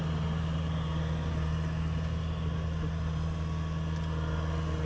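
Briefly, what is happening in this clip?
A farm machine's engine running steadily at a constant speed.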